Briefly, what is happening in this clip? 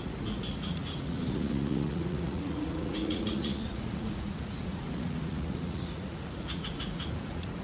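Insects, crickets among them, droning steadily at a high pitch.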